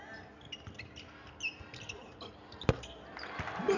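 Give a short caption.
Basketball game sounds in a gym: a ball bouncing on the hardwood floor and sneakers squeaking.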